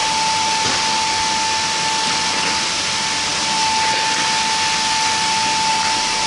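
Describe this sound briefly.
Steady hiss of a running forge with a constant high whine, while a hot square steel bar is twisted with a twisting wrench.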